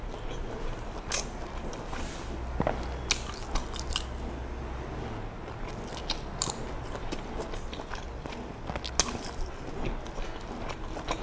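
Close-miked eating: a person biting pieces of spice-coated food off bamboo skewers and chewing, with many short, sharp, irregular mouth clicks.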